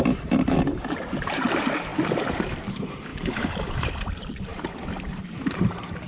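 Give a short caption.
Wind buffeting the microphone and water lapping against a jetski's hull, with irregular knocks and rustles from an angler working a spinning rod and reel.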